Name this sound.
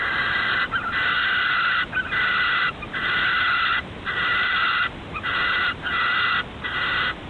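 barn owl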